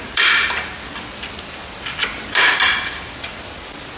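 Pebbles clacking against each other as a cat paws them out of a plant pot: a sharp clack about a third of a second in, then a few lighter clicks around two to three seconds in.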